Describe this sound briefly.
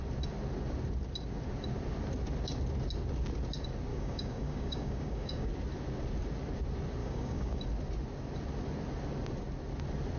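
Steady road and engine rumble of a car driving on the freeway, heard from inside the cabin through a dashcam's microphone.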